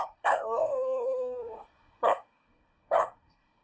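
Finnish Spitz vocalizing: a short bark, then a drawn-out yowl lasting about a second and a half, then three single barks about a second apart.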